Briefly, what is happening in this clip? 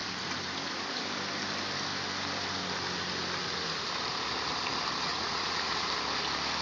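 Steady rain and floodwater noise.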